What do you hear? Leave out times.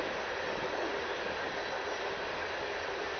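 Train cars rolling past on the track.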